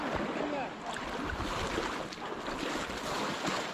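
Shallow pond water sloshing and splashing around people wading through it, with voices in the background.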